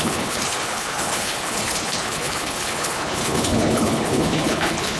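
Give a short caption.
Heavy rain falling steadily on paving and rooftops during a thunderstorm.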